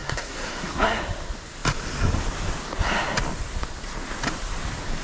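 Skis sliding over tracked-out snow, with three swishes of snow in the turns roughly two seconds apart and a few sharp clicks, over wind rumbling on the microphone.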